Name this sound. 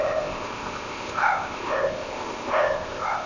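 animal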